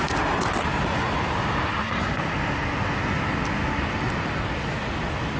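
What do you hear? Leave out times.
City road traffic: a steady hum of cars moving slowly.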